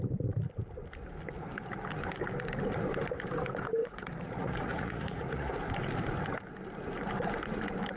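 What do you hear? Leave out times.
Muffled underwater sound picked up by a submerged camera: water gurgling and sloshing, with many small clicks and a low, wavering drone.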